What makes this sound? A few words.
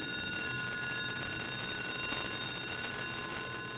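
altar bell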